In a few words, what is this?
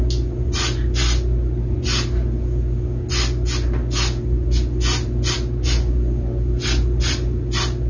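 aerosol spray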